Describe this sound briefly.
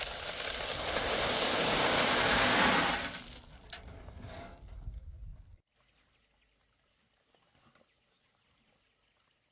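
Crushed stone tipped out of a wheelbarrow.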